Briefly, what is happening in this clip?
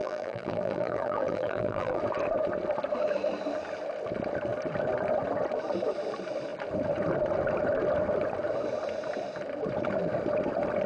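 Underwater recording of scuba divers breathing through their regulators.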